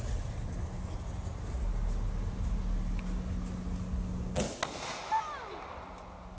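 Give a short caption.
Consumer firework lit on the ground: a steady low rumble while the fuse burns.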